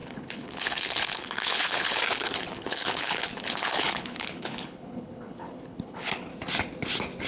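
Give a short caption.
Crinkling of a foil Magic.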